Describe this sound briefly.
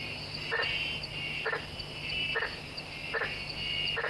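Night-time rainforest chorus of frogs and insects.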